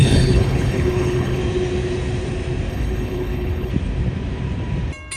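Freight train rolling past on the rails, its rumble fading steadily as it moves away. Near the end it cuts off abruptly to a different sound: evenly spaced ringing strikes, about four a second, typical of a railroad crossing bell.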